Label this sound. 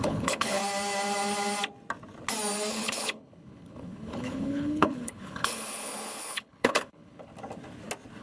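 air ratchet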